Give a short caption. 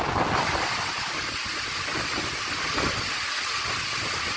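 Heavy rain pouring down in a steady, dense hiss.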